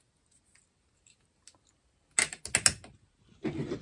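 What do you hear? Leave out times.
Small metal clicks, clinks and light scrapes of Solex 28 PICT-1 carburetor parts being handled and fitted together.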